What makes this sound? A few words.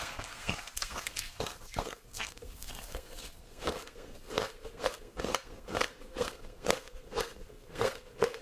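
ice chewing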